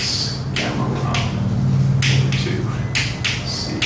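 Chalk writing on a blackboard: about ten short, irregular taps and scratches as strokes are laid down, over a steady low room hum.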